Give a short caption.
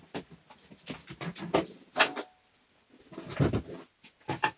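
Handling noise on a wooden bench: an electric hand planer and a rubber vacuum hose being moved and set down, with irregular knocks, scrapes and a few dull thumps.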